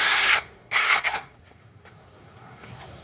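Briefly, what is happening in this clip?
Yasuka YID318 cordless brushless impact drill in plain drilling mode at speed 2, boring through 4 mm steel plate with a 7 mm metal bit.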